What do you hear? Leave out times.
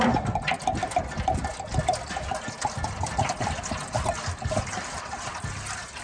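Liquor poured from a bottle into a disposable aluminium foil pan.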